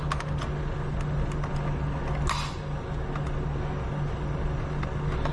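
Steel self-locking reduction clamp clicking as it is compressed and worked on a model pelvis, its locking mechanism catching. A few quick clicks at the start, one loud click about two and a half seconds in and another near the end, over a steady low hum.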